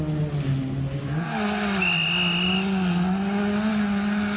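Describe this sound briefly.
Ford Fiesta rally car's engine pulling hard on a gravel stage.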